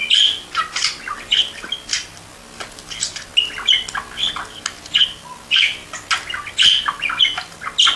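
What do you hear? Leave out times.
Budgerigar warbling.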